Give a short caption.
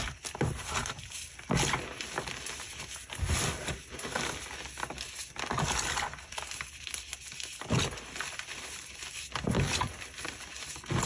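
Hands squeezing and crumbling handfuls of dyed gym chalk.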